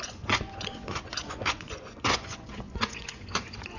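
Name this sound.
chewing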